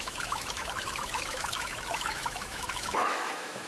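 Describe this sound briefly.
Water trickling steadily, with many small irregular plops.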